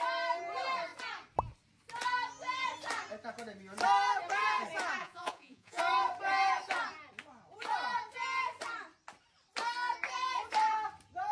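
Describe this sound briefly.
A group of voices, children's among them, chanting in short repeated phrases with hands clapping.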